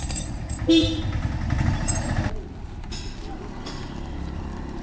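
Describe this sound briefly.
Royal Enfield Bullet's single-cylinder engine running.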